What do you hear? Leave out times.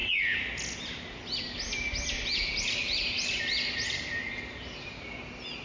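Small songbirds chirping and singing.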